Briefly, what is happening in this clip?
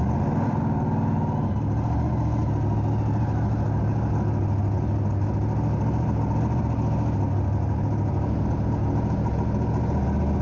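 Raminator monster truck engine running steadily, heard from inside the cab.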